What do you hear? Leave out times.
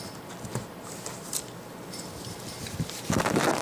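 Baby cinnamon capuchin monkey scrabbling at a mirror and over a fleece blanket: scattered light taps and scratches.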